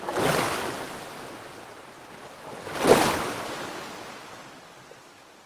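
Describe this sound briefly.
Water splashing and sloshing in a round tub.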